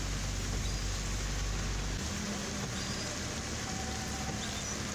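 Heavy monsoon rain falling steadily on a vehicle's roof and windscreen, heard from inside the vehicle, over the low rumble of its engine; the rumble drops away about two seconds in.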